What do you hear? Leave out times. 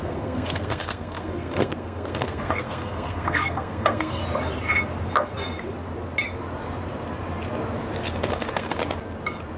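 Metal spoon clinking and scraping against a porcelain rice bowl while eating, in short irregular clinks throughout, over a steady low hum.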